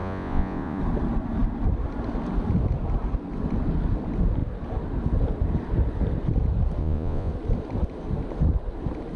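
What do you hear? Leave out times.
Wind buffeting a GoPro action camera's microphone while riding a bicycle on a road: a loud, steady, gusting rumble with no distinct tones.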